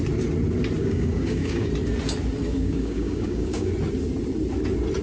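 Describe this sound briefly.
Steady low rumble inside a stationary passenger rail coach, with a scatter of sharp clicks and knocks from footsteps and luggage as people walk down the aisle and stow bags.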